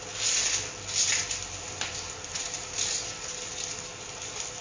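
Garlic clove being peeled with a small kitchen knife: faint scraping and rustling of the papery skin, with a light click about one and a half seconds in.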